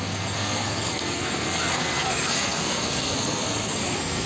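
A UD Trucks Quester fuel tanker truck driving past, its diesel engine running under steady road and tyre noise.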